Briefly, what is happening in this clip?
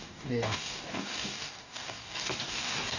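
Scattered light clicks and knocks of a child handling a plastic pedal car, under faint voices of people in the room.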